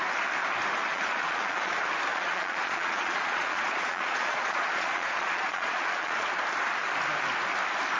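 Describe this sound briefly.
Large crowd clapping in steady, sustained applause.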